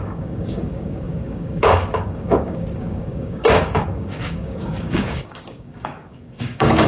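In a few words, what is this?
glass jars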